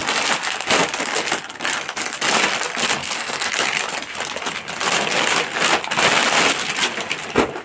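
Clear plastic packaging bag crinkling and crackling continuously as it is handled, cutting off suddenly near the end.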